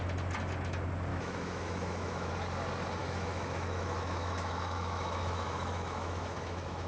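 An engine on the houseboat running steadily with a low, even hum. The texture shifts slightly about a second in, then holds steady.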